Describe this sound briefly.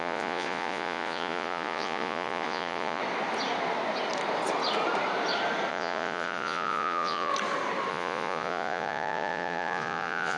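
Fire truck siren wailing, its overlapping tones rising and falling in pitch and growing louder as the truck approaches.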